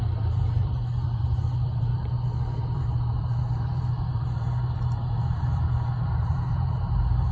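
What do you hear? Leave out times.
Evening outdoor ambience: a steady low rumble like distant road traffic.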